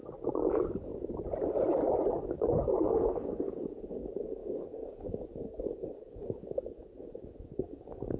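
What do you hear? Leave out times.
Underwater water noise heard through a camera's waterproof housing.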